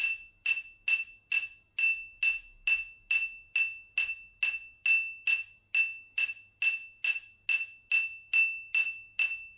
Sound effects > Other
Glass applause 32
applause, cling, clinging, FR-AV2, glass, individual, indoor, NT5, person, Rode, single, solo-crowd, stemware, Tascam, wine-glass